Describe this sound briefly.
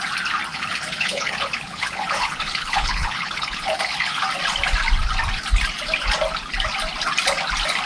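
Water steadily trickling as a pool drains into an unclogged culvert.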